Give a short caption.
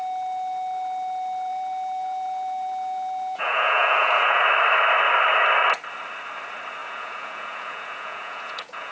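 Yaesu FT-1000MP Mark-V transceiver's speaker giving a loud rush of shortwave receiver hiss.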